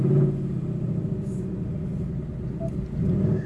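2024 Ford Mustang idling, a low steady rumble heard inside the cabin.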